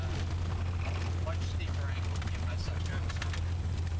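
Light aircraft's piston engine and propeller running with a steady low drone, with short fragments of voices over it.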